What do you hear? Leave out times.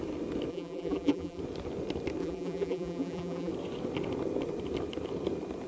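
A model railway diesel multiple unit running along the layout track, heard from on board.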